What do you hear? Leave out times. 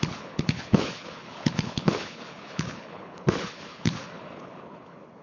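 Professionally fired aerial fireworks display.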